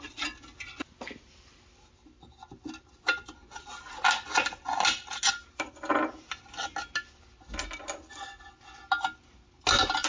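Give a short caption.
Sharp clicks, clinks and scrapes of pliers and hands working the thin pressed-steel body of a 1960s Nylint toy truck, some clinks ringing briefly.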